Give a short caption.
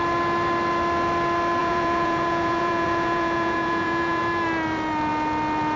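Electric motor and propeller of a Horizon Theory Type W RC plane whining steadily, heard from on board.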